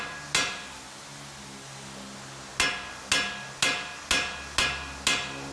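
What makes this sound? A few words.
hammer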